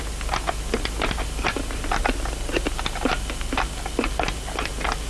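Typing on a computer keyboard: quick, uneven keystrokes, several a second.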